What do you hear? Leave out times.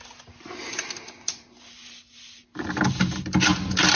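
Plastic cover being handled and fitted over a washing machine's drive motor.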